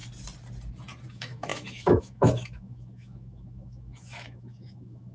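Angel answer oracle cards being shuffled: quick soft clicks and rustles of card stock, with two louder taps about one and a half seconds in, then it goes quiet but for a faint steady low hum.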